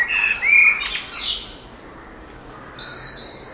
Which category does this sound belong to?
Soundscapes > Nature